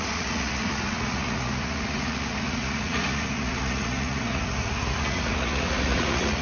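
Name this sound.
diesel engine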